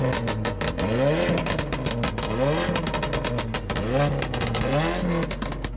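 The Alfa Romeo 4C's 1.75 TBI four-cylinder engine in an Abarth 595 being revved in repeated short blips, each rising and falling in pitch, with sharp crackles between them. It settles lower near the end.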